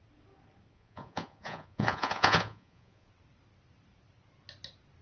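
Small metal objects clicking and tapping: a magnet knocking against a pair of small scissors and the tabletop as it picks them up. A few separate clicks, then a quick rattle of clicks about two seconds in, and two light clicks near the end.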